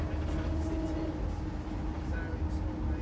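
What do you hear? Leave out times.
Inside a moving Optare Versa single-deck bus: low engine and road rumble with a steady drivetrain whine.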